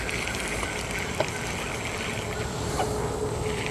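Steady low rumble of outdoor background noise with a faint steady hum and a couple of light ticks.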